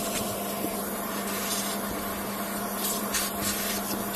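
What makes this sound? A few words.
vacuum cleaner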